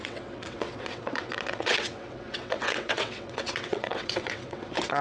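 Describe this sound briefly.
Plastic wrapper of a Maruchan instant soup being crinkled and torn open, a steady run of small crackles and clicks.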